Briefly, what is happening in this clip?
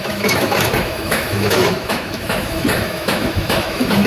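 Workshop clatter from fuel-tank fabrication.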